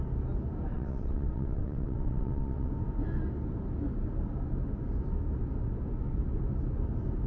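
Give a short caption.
Cabin sound inside a Class 450 Desiro electric multiple unit pulling away and picking up speed.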